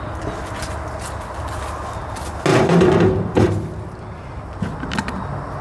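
Pneumatic air ratchet with a 17 mm deep-well socket running in one burst of about a second, tightening a lock nut on a carriage bolt, with a sharp knock as it stops.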